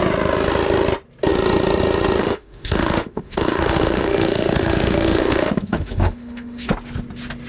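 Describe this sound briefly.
A loud power tool working the sheet-steel fuel tank, running in long stretches that stop abruptly several times, over a low steady hum.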